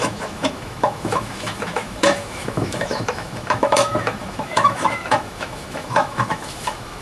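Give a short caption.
A hand tool working at the servo snap ring of a Ford 5R55S automatic transmission: irregular metal-on-metal clicks and scrapes, with a few sharper, louder clicks along the way.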